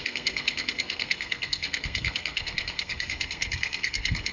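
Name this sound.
ticking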